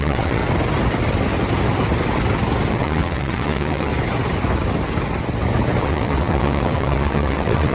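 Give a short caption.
Morantz M-115 ultrasonic cleaning tank running with a part submerged: a loud, steady rushing noise from the ultrasonic cavitation in the cleaning bath.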